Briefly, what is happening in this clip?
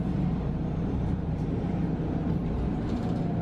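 Mercedes-Benz Citaro G articulated bus under way, heard from inside the passenger cabin: its compressed-natural-gas engine and ZF six-speed automatic gearbox run with a steady low drone, the pitch falling and rising again a couple of times as speed changes.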